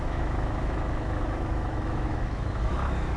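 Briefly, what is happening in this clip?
Motorcycle engine running steadily under the rider as the bike climbs a narrow village lane.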